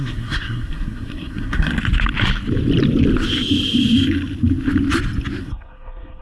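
A scuba or hookah diver breathing through a regulator underwater: a hiss of inhaled air about three seconds in, a low bubbling rumble of exhaled air, and a few sharp clicks. The breathing sounds stop suddenly about five and a half seconds in.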